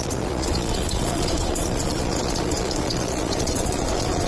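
Mustard seeds frying in hot oil in a kadhai alongside cut green chillies: a steady low sizzle with scattered small crackles as the seeds start to splutter, the sign that the tempering oil is hot enough.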